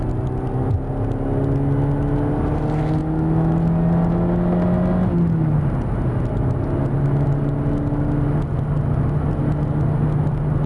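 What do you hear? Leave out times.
Mk5 Golf GTI's 2.0-litre turbocharged four-cylinder engine heard from inside the cabin at track speed, over tyre and wind noise.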